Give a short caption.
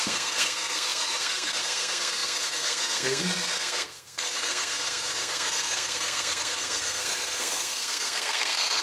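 Radio static from a PSB-7 spirit box.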